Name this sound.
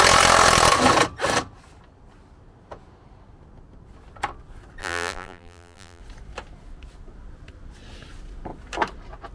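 impact driver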